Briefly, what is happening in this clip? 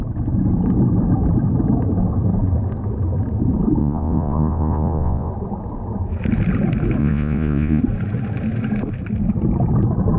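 Seawater splashing and slopping against a waterproof camera at the surface.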